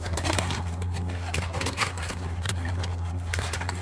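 Crinkling and rustling as a paper instruction sheet and a clear plastic bag of cabinet hardware are handled: quick, irregular rustles over a steady low hum.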